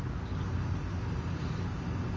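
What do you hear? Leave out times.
Steady low background rumble.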